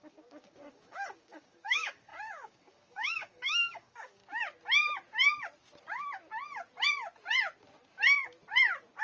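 Six-day-old newborn puppies squealing and whining as they wake to nurse: a run of short, high, rising-then-falling squeaks, about two a second, beginning about a second in.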